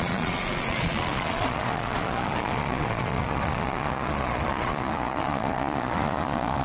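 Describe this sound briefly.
Steady road traffic on a multi-lane expressway: car engines and tyre noise from passing vehicles. A heavier, louder engine hum sets in suddenly late on.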